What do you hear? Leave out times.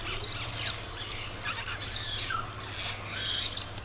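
Birds chirping and squawking, many short calls overlapping, over a steady low hum.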